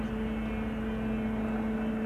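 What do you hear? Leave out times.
Airbus Helicopters EC135 twin-turbine helicopter hovering low: a steady turbine whine and rotor hum holding one constant pitch.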